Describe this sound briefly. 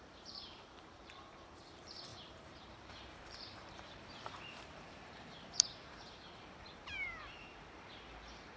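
Scattered short bird chirps over quiet outdoor background, with a few sharp clicks. Three brief hissing bursts.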